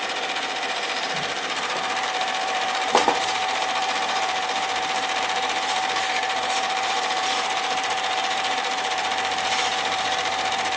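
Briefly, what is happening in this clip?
Super 8 film projector running steadily, its mechanism and motor giving a constant whine.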